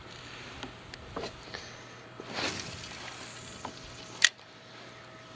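Spinning rod and reel being handled in a kayak: a few light clicks, a short rushing noise about two and a half seconds in, and a sharp knock about four and a half seconds in, over a faint steady whine.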